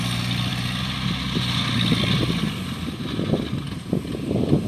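Engine of a tracked rice-hauling tractor running steadily, fading out about two and a half seconds in; after that, wind buffets the microphone in irregular gusts.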